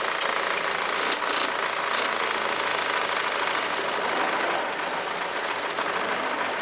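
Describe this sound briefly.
MTZ-82 tractor's four-cylinder diesel engine running, heard from inside the cab.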